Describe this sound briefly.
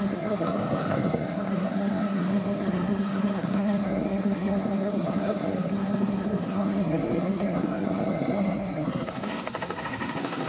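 Helicopter engine and rotor running.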